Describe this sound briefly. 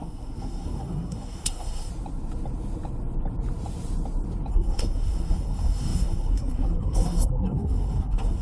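Steady low rumble of a car driving on snow-covered streets, heard from inside the cabin.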